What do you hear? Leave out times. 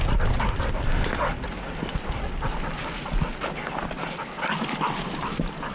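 Footsteps on stony ground.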